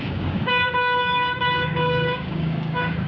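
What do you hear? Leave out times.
Electric arc welding, the arc crackling and hissing steadily.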